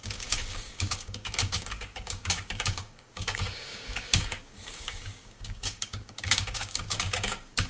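Typing on a computer keyboard: runs of quick key clicks, with a brief pause about two and a half seconds in.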